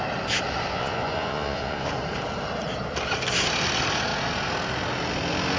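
NT-160 model jet turbine of a 1:5 scale J-10 RC jet in flight: a steady rushing noise with a faint thin whine.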